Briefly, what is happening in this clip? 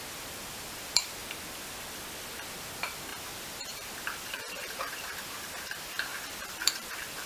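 Metal spoon stirring powdered sugar and lemon juice in a small glass bowl: quiet scraping with a few sharp clinks of the spoon against the glass, spread irregularly through the stirring.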